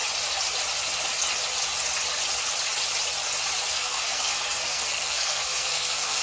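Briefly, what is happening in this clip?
Steady rush of running water with a faint low hum beneath it.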